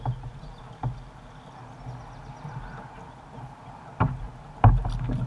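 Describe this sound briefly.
Low thumps and sharp knocks on a plastic fishing kayak while an angler fights and lands a hooked smallmouth bass.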